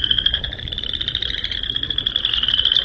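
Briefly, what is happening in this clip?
Australian green tree frogs calling.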